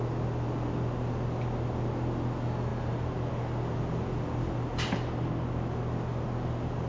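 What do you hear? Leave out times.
Freightliner truck's diesel engine running with a steady, unchanging low drone.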